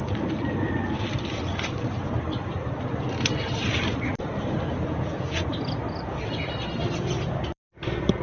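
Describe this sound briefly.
Insects trilling in one continuous high-pitched buzz.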